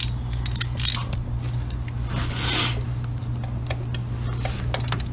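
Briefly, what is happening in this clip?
Hand ratchet clicking in irregular runs while tightening bolts, over a steady low hum.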